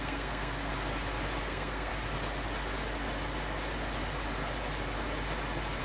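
Steady low mechanical hum under a constant even hiss, the sound of room equipment running.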